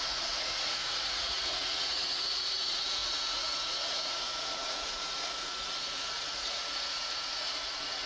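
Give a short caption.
iRobot Roomba 570 robot vacuum cleaning carpet: a steady whir and hiss from its vacuum motor and brushes, with a faint steady whine, slowly growing louder and softer a few times as it moves about.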